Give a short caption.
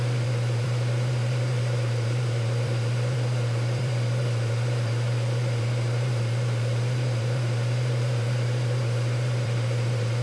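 A steady low hum with a faint even hiss underneath, unchanging throughout, with no other sounds.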